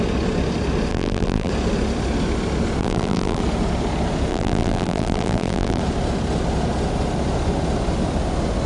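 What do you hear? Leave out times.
Tractor-driven thresher running steadily as crop stalks are fed in: a continuous mechanical drone from the threshing drum and drive, over the Fiat tractor's engine working to power it through the drive shaft.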